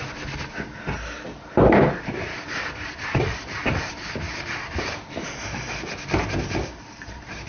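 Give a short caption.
Cotton cloth rubbing back and forth over a charred, oiled softwood board, buffing up an oil coat that has gone dull. A few sharp knocks.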